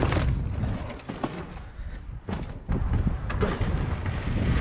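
Wind buffeting the microphone as mountain bikes roll over a dirt track, with a few sharp knocks and rattles. It dips for about a second midway, then comes back loud.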